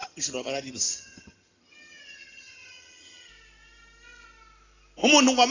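A man preaching into a handheld microphone, speaking briefly and then pausing before resuming near the end. During the pause a faint, drawn-out wavering tone slowly falls in pitch for about three seconds.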